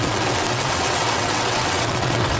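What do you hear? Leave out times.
Harsh noise played live through a chain of effects pedals and a small mixer: a loud, dense wall of distorted noise over a steady low drone.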